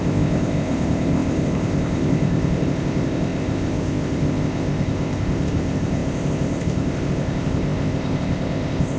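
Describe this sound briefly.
Steady rumble of a jet airliner's engines and rushing air, heard inside the cabin while climbing after takeoff.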